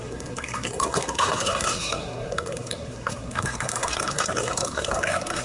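Liquid pouring and dripping, with scattered light clinks.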